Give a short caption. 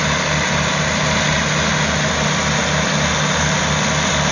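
Tractor diesel engine running steadily as it pulls a sand slitter through fairway turf, slowly growing louder as the tractor approaches.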